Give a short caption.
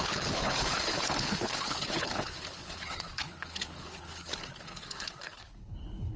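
A car crashing off the road into roadside bushes and trees.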